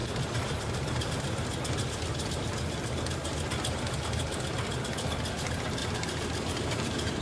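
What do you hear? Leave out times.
Single-cylinder stationary diesel engine running steadily under load, belt-driving a rice milling machine that is hulling rice.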